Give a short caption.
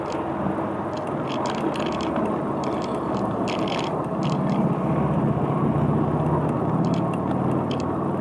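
Bicycle riding on a paved street: a steady rush of tyre and wind noise.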